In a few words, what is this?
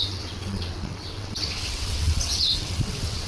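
bird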